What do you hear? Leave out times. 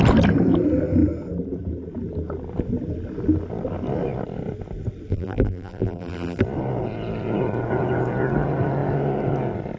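Underwater sound of a diver.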